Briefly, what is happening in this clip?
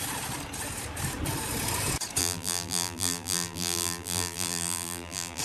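Wood lathe running while a hand-held turning chisel cuts into a large spinning wooden cylinder: a rough, continuous scraping hiss of the cut over the lathe motor's hum, wavering in loudness with many brief breaks as the tool works along the surface.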